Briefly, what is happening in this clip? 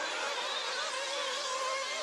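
Nitro engines of 1/8-scale RC off-road buggies running at high revs, a high buzz whose pitch rises and falls repeatedly as the cars accelerate and back off through the corners.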